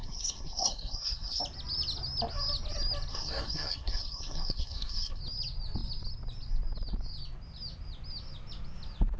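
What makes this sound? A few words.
chicks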